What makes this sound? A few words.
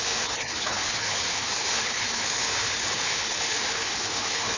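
frying oil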